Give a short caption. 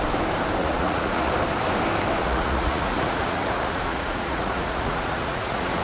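Ocean surf washing steadily against a rocky shore, with wind rumbling on the microphone.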